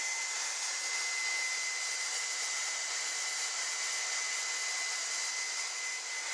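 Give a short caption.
Handheld hair dryer running steadily, a high whine over the rush of air, blowing on metal cake pans to warm them.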